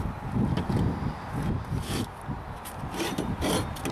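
Scrapes and knocks of a small wheel hub and tire being handled and set down on a plastic worktable, a few short rubbing strokes around the middle and again near the end, over a steady low rumble.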